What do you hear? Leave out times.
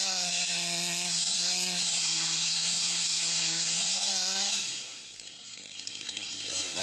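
Stihl MS 500i fuel-injected two-stroke chainsaw cutting into a beech trunk at full throttle, its engine note dipping slightly under load.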